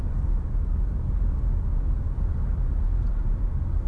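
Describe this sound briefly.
Car driving along a town street: steady low engine and road rumble.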